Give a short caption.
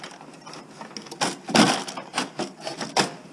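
Metal computer parts and screws clattering and clicking as a desktop PC is dismantled.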